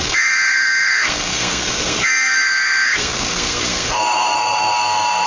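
Emergency Alert System alarm, distorted and played at clipping volume. Screeching data-burst tones about a second long alternate with stretches of harsh noise, then about four seconds in the steady two-tone EAS attention signal sounds.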